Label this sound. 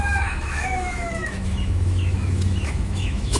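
animal call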